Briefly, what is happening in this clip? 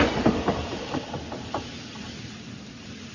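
Model train running along layout track.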